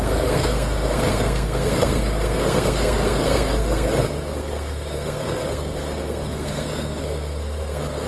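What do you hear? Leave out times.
Carver 356 cruiser under way at speed: a steady engine drone mixed with rushing wake water and wind buffeting the microphone.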